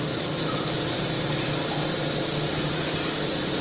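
A steady machine hum with an even hiss.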